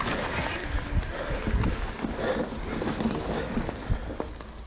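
Mountain bike riding along a trail: tyre and wind noise with scattered sharp knocks and rattles from the bike over rough ground.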